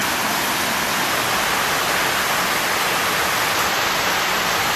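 Heavy rain pouring down onto concrete paving, a steady dense hiss.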